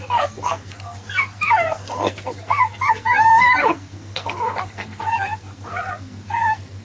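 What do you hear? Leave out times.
Norwich terrier puppies making a rapid string of short, high-pitched squeaky cries that glide up and down in pitch.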